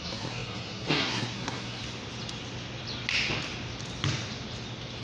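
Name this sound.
thumps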